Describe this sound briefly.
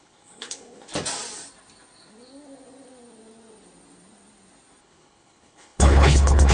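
A defensive cat yowling at a dog in long, wavering, drawn-out wails, four in all, the last one fainter. Short, sharp hisses break in between the wails.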